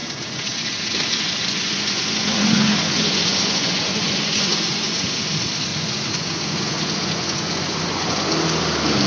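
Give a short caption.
Batter sizzling in a hot mold pan of round cups, a steady hiss as it is poured in and cooks.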